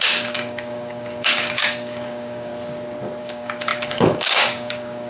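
Sharp metal clicks and clacks of an M&P pistol's slide being fitted back onto the frame and run along its rails: a few clicks at the start, two more about one and a half seconds in, and a quick cluster of clacks near the end. A faint steady hum runs underneath.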